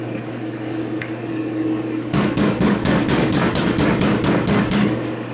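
Kitchen knife chopping through chicken cutlets on a cutting board: a quick run of about a dozen sharp chops, about four a second, starting a little over two seconds in, over a steady hum.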